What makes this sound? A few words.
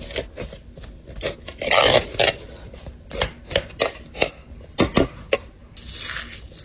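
food preparation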